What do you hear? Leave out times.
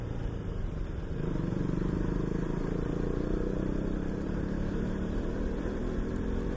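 Motorcycle engine running on the move, its pitch rising and falling again and again as the throttle opens and closes.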